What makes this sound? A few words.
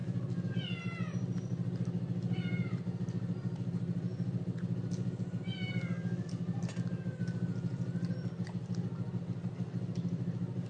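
animal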